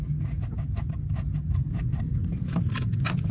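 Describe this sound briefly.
Sharp, irregular metallic clicks and clinks of a hand tool working the screws of a Yamaha NMAX's CVT cover, over a steady low hum.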